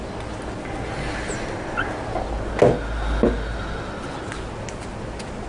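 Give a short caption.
Hands handling a cardboard box and a folded paper slip: a few light clicks.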